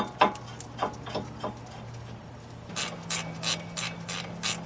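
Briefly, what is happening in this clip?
Hand socket ratchet clicking as it runs in a brake caliper bracket bolt.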